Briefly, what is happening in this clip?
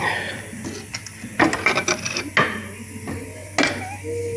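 Scattered metallic clicks and knocks of hand work on a tractor transmission housing.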